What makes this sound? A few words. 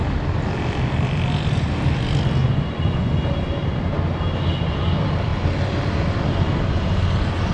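wind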